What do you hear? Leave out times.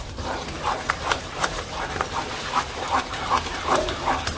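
Wooden spatula stirring and scraping besan roasting in ghee in a nonstick kadhai.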